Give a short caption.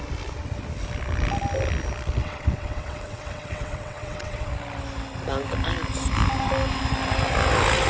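Electric RC helicopter with a brushless X-Nova motor and 715 mm rotor blades, flying.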